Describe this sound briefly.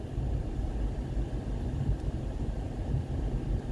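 Car driving on an unpaved dirt road, heard from inside the cabin: a steady low rumble of engine and tyres, with a few brief knocks.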